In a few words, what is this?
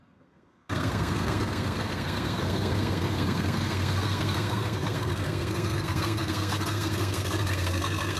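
car engine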